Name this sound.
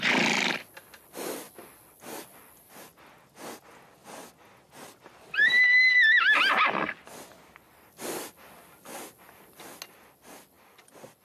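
horse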